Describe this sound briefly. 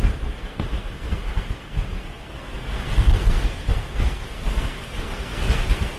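Strong gusty wind buffeting the microphone.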